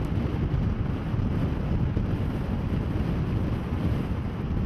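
Wind buffeting a microphone mounted outside a moving car, over a steady low rumble of engine and road noise.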